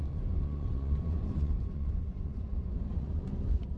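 Cabin noise inside a jet airliner during landing: a steady low rumble of engines and airflow, with a faint steady whine and a low thump near the end.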